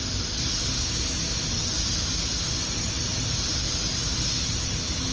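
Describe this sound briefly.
Compressed-gas blow gun hissing steadily as it blows a wet sample dry.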